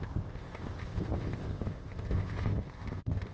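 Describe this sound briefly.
A moving vehicle's engine and road rumble as it travels along a dirt road, with a faint whine that rises slowly in pitch and falls again. The sound cuts out completely for a moment several times.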